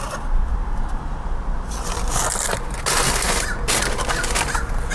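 Paper burger wrapper crinkling and rustling as it is handled and opened, in several rough bursts from about two seconds in, over a low steady rumble.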